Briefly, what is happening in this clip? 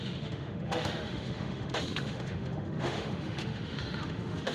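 Steady wind on the microphone and water washing against a small boat at sea.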